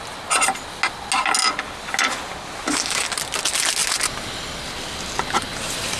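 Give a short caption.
Scattered light clicks, taps and rustles of small objects being handled on a wooden camp table.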